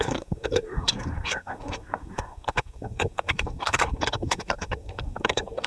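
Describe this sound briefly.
Plastic bottom cover of an Acer Nitro laptop being pried off: the retaining clips snap loose one after another with sharp clicks, along with scraping and knocks of the plastic case being handled.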